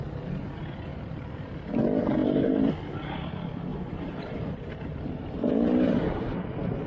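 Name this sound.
dirt bike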